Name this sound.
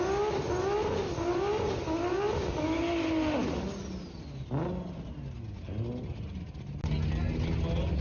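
car engine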